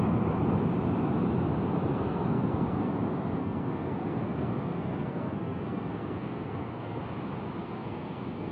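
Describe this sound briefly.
Surf breaking on a sandy beach.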